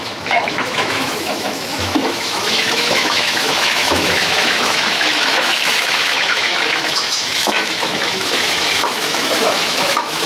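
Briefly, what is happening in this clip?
Wok cooking on a commercial gas wok range: a loud, steady hiss from the burner and sizzling pan, with a metal ladle knocking against the wok several times.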